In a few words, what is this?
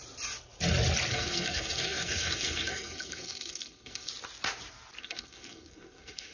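water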